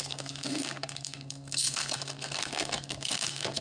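Foil booster-pack wrapper crinkling in rapid, irregular crackles as it is torn open and handled by hand.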